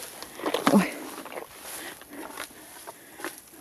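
Handling and rustling noises with scattered light clicks, and a short voice sound about a second in.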